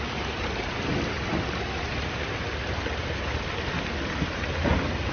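Steady, rain-like splashing of water in a tank crowded with baby catfish, from water spraying in through inlet pipes and masses of fingerlings churning the surface.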